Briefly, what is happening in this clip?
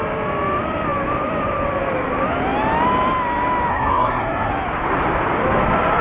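DJI FPV drone's motors and propellers whining.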